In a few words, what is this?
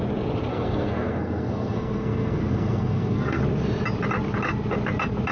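engine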